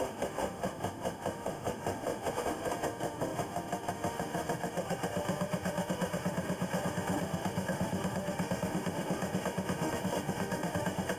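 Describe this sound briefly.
Fairmont M-19 railroad motorcar's one-cylinder two-stroke 5 hp engine running under way, a rapid even putt-putt of firing beats.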